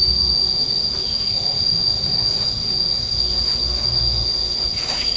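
A steady, high-pitched insect drone, one unbroken tone throughout. Water splashes lightly in a plastic basin as hands wash a snake, mostly near the end.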